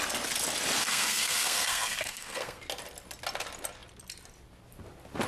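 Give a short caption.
Loose Lego bricks clattering and clinking on a tile floor as they are tipped out and rummaged through, in waves of rattling plastic.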